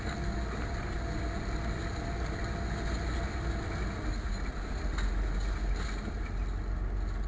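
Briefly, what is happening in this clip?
IMT 539 tractor's three-cylinder diesel engine running steadily under load while pulling a harrow.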